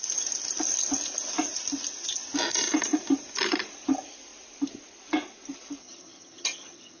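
Hot oil sizzling in an iron wok as battered banana pieces deep-fry, with a metal slotted spoon clinking against the pan a few times as the pieces are lifted out. The sizzle fades toward the end as the pan empties.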